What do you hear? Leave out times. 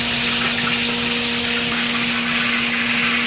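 Slab of pork belly frying in hot oil in a wok.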